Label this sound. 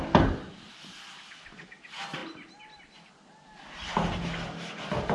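steel roofing sheet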